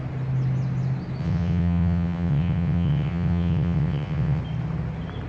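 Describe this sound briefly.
Steady low hum of a vehicle engine or passing traffic, swelling and easing.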